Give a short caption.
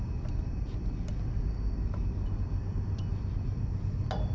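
A hooked catfish splashing at the surface while being reeled toward the dock.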